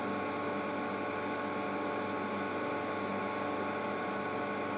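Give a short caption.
Forge blower running with a steady hum, air blasting through the fire bed so the forge fire burns high and throws sparks, with a few faint crackles.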